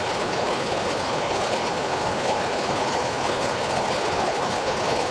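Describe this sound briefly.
Cessna 150's four-cylinder Continental O-200 engine and propeller heard from inside the cabin: a steady, loud drone mixed with rushing air on the approach to landing.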